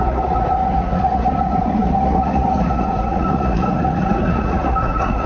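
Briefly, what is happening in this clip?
Wind whistling through the One World Trade Center construction site, the 'wailing' heard on very windy days: a steady, unwavering whistle of two held tones.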